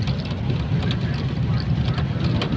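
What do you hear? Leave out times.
Cabin noise inside a moving bus: a steady low engine and road rumble with frequent rattles and knocks.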